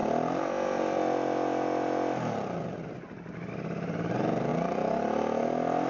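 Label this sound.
motorcycle engine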